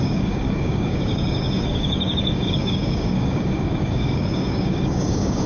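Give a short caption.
Night-time cricket chirring.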